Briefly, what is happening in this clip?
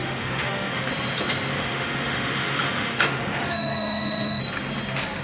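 Canon imageRUNNER iR2520-series copier running with a steady mechanical hum and a few clicks.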